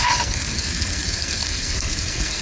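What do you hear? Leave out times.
Shrimp and vegetables sizzling steadily as they fry in a cast-iron skillet, with a metal spatula clinking and scraping against the pan now and then as they are stirred.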